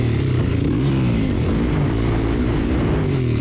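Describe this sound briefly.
Yamaha 450 four-stroke motocross bike's single-cylinder engine running hard under the rider, revving up and dropping back again and again as the throttle opens and closes and the gears change.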